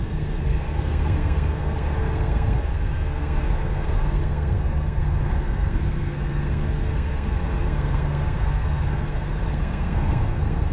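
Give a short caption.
Car driving along a winding road: a steady low engine hum mixed with tyre noise on the asphalt, the engine note shifting a little in pitch.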